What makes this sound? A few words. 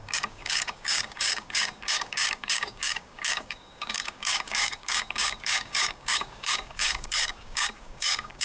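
ratchet wrench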